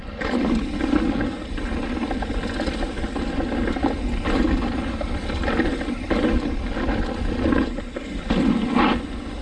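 Mountain bike riding fast down a dirt forest trail: a steady low rumble of wind on the microphone and tyres on the trail, with short rough bursts every second or so.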